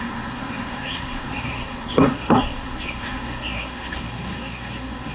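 Two sharp knocks about a third of a second apart as a small glass prep bowl is handled over a large glass mixing bowl.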